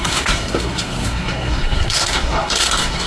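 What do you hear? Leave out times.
Small metal clicks and rattling of license-plate mounting hardware being fastened to a motorcycle's tail bracket. A couple of single clicks come first.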